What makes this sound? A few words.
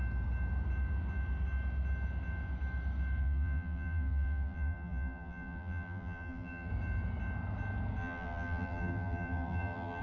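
diesel locomotive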